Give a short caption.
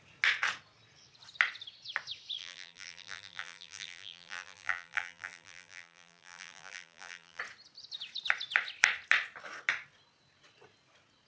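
A knife chopping tomatoes on a wooden cutting board.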